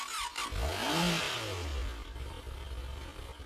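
An engine revs once, its pitch rising and falling about half a second in, then drops and settles to a steady low idle.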